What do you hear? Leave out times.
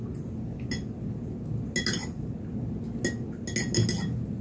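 A metal spoon clinking against a cup as instant coffee is stirred: a string of light, irregular clinks, each with a brief ring.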